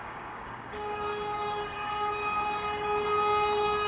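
An NJ Transit River Line Stadler GTW diesel light rail train sounds its horn as it approaches, in one long steady note that starts about a second in and lasts about three seconds. The train's running noise sits beneath it.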